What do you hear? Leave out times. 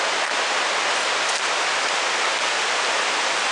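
Steady rushing of a mountain stream running over rocks, an even noise with a few faint ticks.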